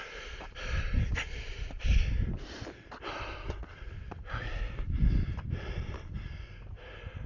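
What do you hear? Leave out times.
A runner breathing hard and panting while climbing a steep trail, with steady footsteps on dirt and rock and a few louder low thumps.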